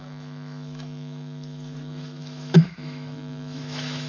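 Steady electrical mains hum, a low buzz with many overtones, broken by a single sharp click a little under three seconds in.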